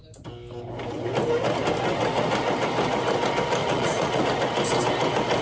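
Brother domestic sewing machine stitching through tapestry-blanket fabric. The motor builds up speed over the first second or so, then runs at a steady, rapid, even stitching rhythm.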